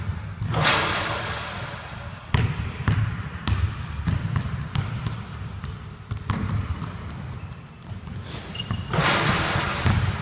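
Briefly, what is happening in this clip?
A basketball bouncing again and again on a hardwood gym floor, with a few louder, longer rushes of noise at intervals.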